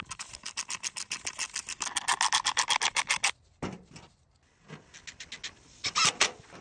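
Hardware being fastened while a mailbox is mounted on a wooden post. A fast run of clicks lasts about three and a half seconds, then about six seconds in comes a short burst of a cordless drill driving a screw.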